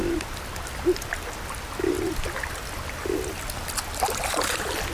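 A blue catfish being released from a dock into creek water: water sloshing and gurgling, then a cluster of splashes about four seconds in as the fish goes back in. Steady rain hiss underneath.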